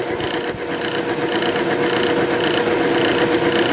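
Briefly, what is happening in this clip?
Timken oil film-strength test machine running under load with seven weights on its lever arm: a steady whine from the electric motor and the rotating arbor rubbing on the stationary test block in the oil bath.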